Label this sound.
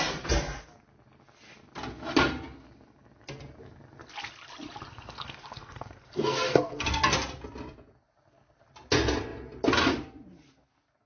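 cooking pot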